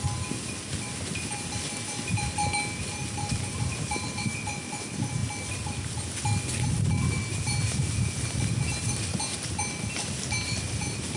Platak, V. Pribenis, sheep
Sheep on field @ mountain region Platak 1100m above see level;
5 August, 13:00